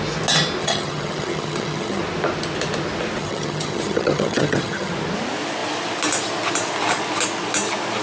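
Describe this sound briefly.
A measuring cup and a spoon clinking, knocking and scraping against a metal mesh strainer over a steel bowl while flour is sifted.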